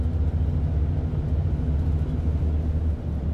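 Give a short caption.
Steady low drone of a Scania double-decker coach cruising on the highway, heard from inside the passenger cabin: engine hum mixed with road and tyre noise.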